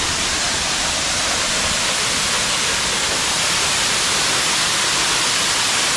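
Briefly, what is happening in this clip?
A tall single-drop waterfall falling steadily into its plunge pool: an even, constant rush of water with no change in level.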